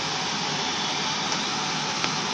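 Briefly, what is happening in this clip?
Steady rushing noise of a large fan or air blower running without change.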